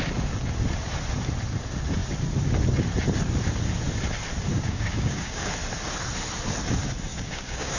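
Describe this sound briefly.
Wind rushing over the camera's microphone, with skis sliding and scraping over packed snow.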